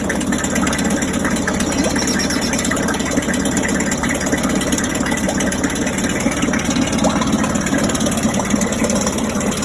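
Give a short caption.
Mercury 15 hp four-stroke outboard running steadily in a test tank of water, its leg churning the water in the bin.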